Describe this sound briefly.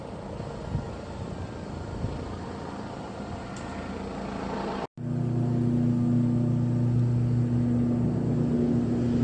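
Steady low hum of the Ocean Arrow catamaran ferry's engines running while moored.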